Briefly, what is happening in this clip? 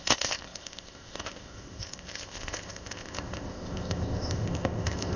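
Plastic cheese wrapper crinkling and tearing as a folding knife slits it open and fingers peel it back, in irregular crackles of varying loudness.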